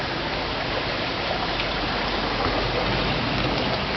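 Steady, faint background hiss with no distinct events.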